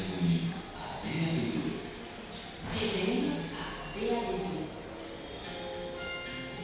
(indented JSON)
{
  "title": "BAB 2 Anglet",
  "date": "2010-07-09 10:22:00",
  "description": "centre commercial, bienvenue, welcome, mall",
  "latitude": "43.49",
  "longitude": "-1.50",
  "altitude": "6",
  "timezone": "Europe/Paris"
}